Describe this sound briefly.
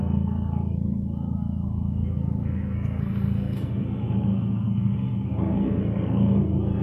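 Helicopter hovering high overhead: a steady low drone that swells slightly in level now and then.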